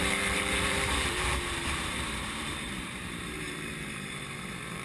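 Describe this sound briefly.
Pit bike's small single-cylinder engine heard on board at full race pace, its pitch rising and dropping back over and over as the rider accelerates out of bends and rolls off into the next ones.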